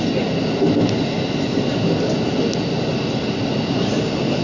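A JR West 223 series 2000-subseries electric train running, with steady rolling and wheel-on-rail noise and faint steady high tones. There is a louder thump about a second in and a few brief sharp clicks.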